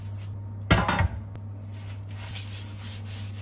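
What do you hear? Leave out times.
Kitchen food-prep handling over a steady low hum.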